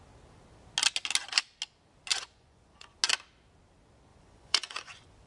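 Pair of deer antlers clacked and ground together in short bouts of rattling, about a second in, twice more in the middle and again near the end: a rattling call that imitates bucks sparring.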